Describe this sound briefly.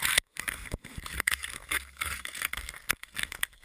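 A snowboard sliding and carving over groomed snow, heard through a camera mounted on the board: a loud, rushing scrape of the base and edges on the snow, with knocks and rattles from the board.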